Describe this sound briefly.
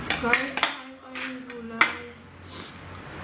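Metal forks and spoons clinking and scraping against plates during a meal, many short sharp clinks scattered throughout.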